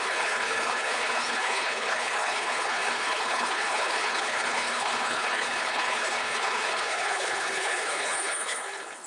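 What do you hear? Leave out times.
Grizzly G4003G gear-head lathe running with a steady gear whine.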